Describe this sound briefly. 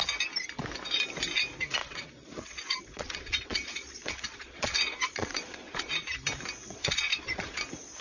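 Footsteps crunching through dry leaf litter and twigs on a forest path: irregular crackles and snaps in quick clusters.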